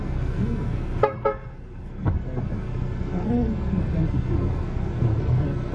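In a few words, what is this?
car horn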